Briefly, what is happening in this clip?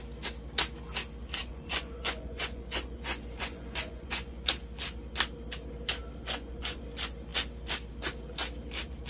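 Hand pepper mill being turned to grind allspice.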